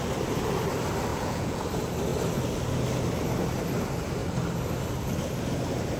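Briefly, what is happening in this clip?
Steady outdoor rumble of distant engine and traffic noise, with a low hum that swells and fades.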